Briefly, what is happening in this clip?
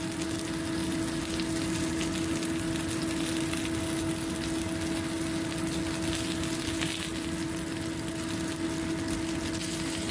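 Beef and bell-pepper kebabs sizzling steadily on a hot, oiled ridged grill plate, a continuous crackling fry. A steady low hum runs underneath.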